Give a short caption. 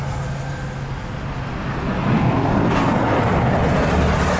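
Road traffic passing by, vehicles swelling and fading one after another.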